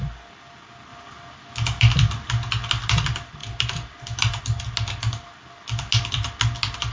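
Typing on a computer keyboard: quick runs of keystrokes as a password is entered, a short burst at first, then after a pause two runs of several seconds each with a brief break between them.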